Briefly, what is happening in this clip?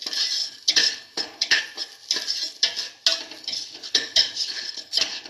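A spatula stirs and scrapes sliced onion, shallots, garlic and ginger around a stainless steel pot in a rapid, continuous run of metallic clinks and scrapes. Beneath them the oil sizzles steadily as the aromatics sauté.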